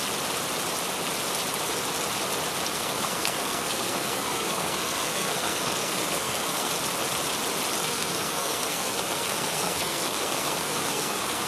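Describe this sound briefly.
Steady, even rain-like hiss that does not change.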